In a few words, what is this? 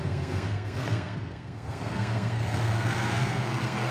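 monster truck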